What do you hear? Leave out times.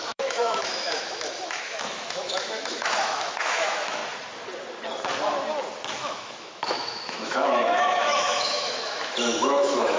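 A basketball bouncing on a hardwood gym floor in repeated sharp impacts, with players' indistinct shouts and talk ringing in a large gym.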